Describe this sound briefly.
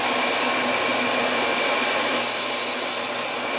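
Upright belt sander running with a steady motor whine while a recoil pad and wooden gunstock are ground against the belt.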